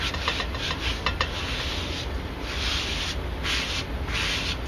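Palms rubbing and sweeping across canvas in repeated strokes, smoothing it down onto a hardboard panel coated with gel medium: a dry swishing of skin on fabric.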